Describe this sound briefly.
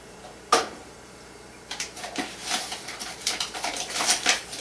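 Kitchen handling noises while measuring out flour.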